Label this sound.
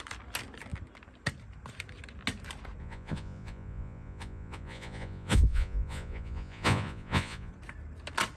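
vacuum cleaner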